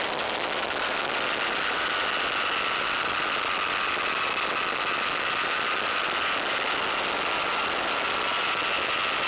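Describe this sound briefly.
Onboard audio from an Easy Glider RC plane in flight: a loud, steady rushing hiss of air over the airframe and microphone.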